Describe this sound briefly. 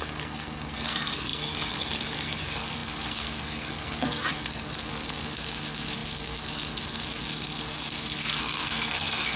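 Sesame oil sizzling steadily in a kuzhipaniyaram pan, with a few light knocks against the pan.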